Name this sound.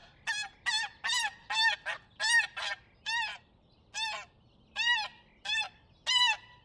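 goose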